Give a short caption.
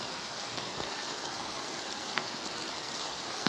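Water overflowing a concrete dam spillway into churning white water, a loud steady rush.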